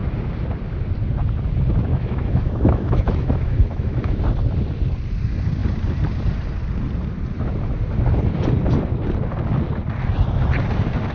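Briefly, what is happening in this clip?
Wind buffeting the microphone of a camera mounted on the outside of a moving car, a steady low rumble with scattered crackles.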